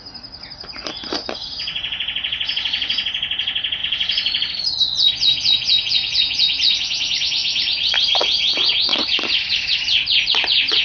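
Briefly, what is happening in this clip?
Hybrid zebra finch × owl finch chick, 19 days old, calling almost without pause during hand-feeding.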